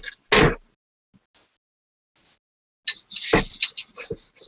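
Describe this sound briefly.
Handling noise of a bowl being polished with a cotton pad.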